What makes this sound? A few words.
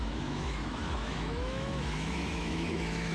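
drift car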